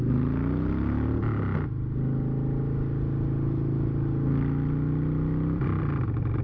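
Motorcycle engine accelerating: its pitch climbs, drops sharply about two seconds in as it shifts up, then holds and drops again at another upshift about six seconds in. Wind and road noise run under it.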